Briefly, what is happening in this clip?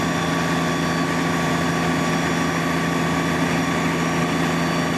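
Fire engine's motor running steadily at raised revs to drive its fire pump during a pump test: a loud, even drone with a few high, steady whining tones over it and no change in pitch.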